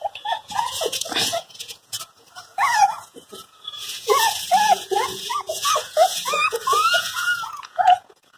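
Newborn puppies whimpering: a quick string of short, high, wavering cries, thickest in the second half and stopping near the end.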